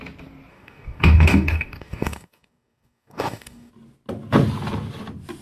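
Siemens WM14N2L3 front-loading washing machine being handled: a cluster of knocks, the loudest sound, about a second in, likely the loading door being pushed shut. Near the end, a click and then a plastic scraping slide as the detergent drawer is pulled open.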